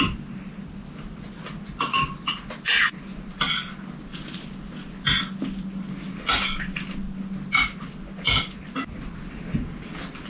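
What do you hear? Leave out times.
Metal cutlery clinking on ceramic plates and bowls during a meal.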